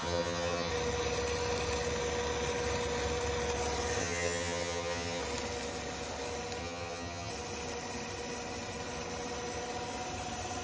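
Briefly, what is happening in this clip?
Corn chip stick extruder and its drive motors running steadily: a constant mechanical hum with several steady whining tones over it.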